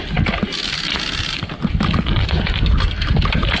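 Trial mountain bike being ridden and manoeuvred on asphalt, its front tyre badly underinflated: irregular clicks, knocks and rattles from the bike, with a hiss for about a second from about 0.5 s in.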